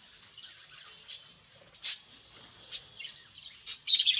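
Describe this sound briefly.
Budgerigars chirping and chattering in bursts of rapid, high-pitched chirps, with short pauses between the bursts.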